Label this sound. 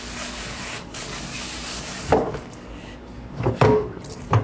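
pump sprayer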